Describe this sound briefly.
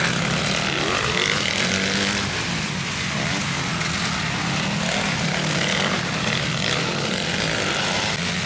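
Several motocross dirt bike engines racing on a track, their pitch rising and falling over and over as the riders open and close the throttle. The engines overlap, with no pauses.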